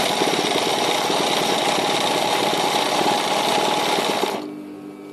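Sewing machine stitching at high speed during free-motion embroidery, a rapid steady chatter of needle strokes. It stops about four and a half seconds in, leaving a quieter steady hum.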